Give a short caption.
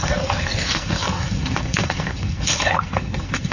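Metal spatula stirring a thick, creamy soybean curry in an iron kadai.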